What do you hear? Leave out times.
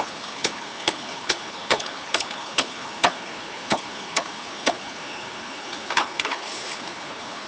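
Machete chopping bamboo.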